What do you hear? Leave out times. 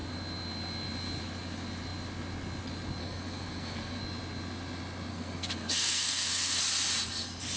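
Standing 2-8-2 Mikado steam locomotive venting steam over a steady low hum.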